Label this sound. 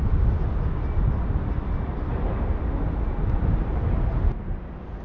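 wind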